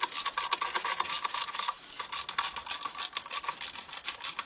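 Rapid metallic clicking and rubbing as a motorcycle alternator cover, carrying the stator coil, is worked onto the engine over the magnet rotor.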